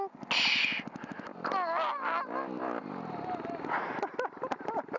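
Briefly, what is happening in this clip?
Dirt bike engines running at low revs.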